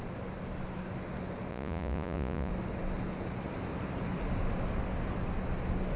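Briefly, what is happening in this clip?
Boeing 767-300ER airliner on final approach, its twin jet engines' rumble growing steadily louder as it comes closer.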